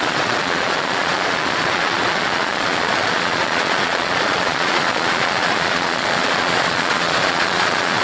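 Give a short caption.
Floodwater from a creek breaching its bank, rushing across a road and pouring over a low brick wall.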